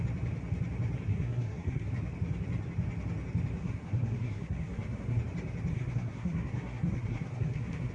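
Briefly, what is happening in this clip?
A cargo ship's diesel engine running steadily under way: a deep, even, fast throb.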